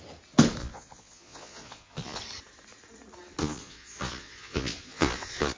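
Footsteps on a plank floor: about seven uneven steps, the first the loudest.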